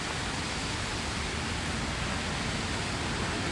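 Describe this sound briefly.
Steady rain falling on wet ground and puddles, an even hiss.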